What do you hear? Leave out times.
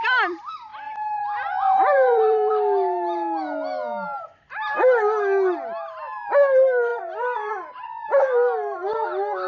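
An Alaskan malamute howling along with several children who imitate howls, their voices overlapping in long, falling howls.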